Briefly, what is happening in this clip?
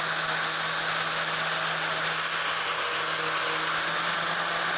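Handheld angle grinder running continuously with a high motor whine, its abrasive disc grinding steel tubing to strip powder coat and round off sharp edges.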